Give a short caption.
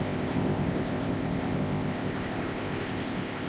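Surf washing in over a rocky beach, a steady rush of breaking and receding water.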